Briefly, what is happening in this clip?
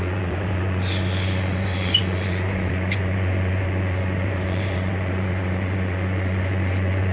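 Excavator's diesel engine heard from the cab, running with a steady low hum as the machine works.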